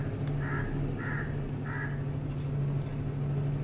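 A crow cawing four times in quick succession, about one caw every half second, over a steady low hum.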